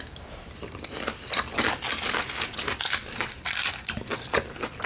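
A person chewing a mouthful of raw-vegetable poke bowl, with irregular crisp crunches, loudest about three to four seconds in.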